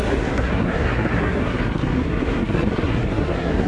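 Wind buffeting the microphone: a loud, steady low rumble with a hiss above it.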